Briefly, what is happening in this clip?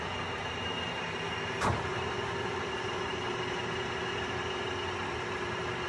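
Kingston HL2500 engine lathe running with its spindle turning: a steady mechanical hum with a higher whine held at one pitch.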